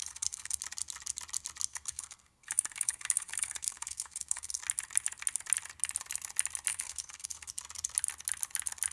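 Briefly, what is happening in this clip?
Fast typing on a Razer BlackWidow V3 Mini with Razer Green clicky mechanical switches, giving rapid sharp clicks. Half the keyboard has PBT keycaps and half has ABS Phantom keycaps, so the two halves sound slightly different.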